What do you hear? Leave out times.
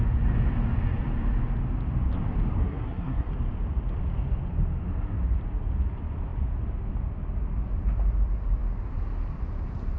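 City street traffic.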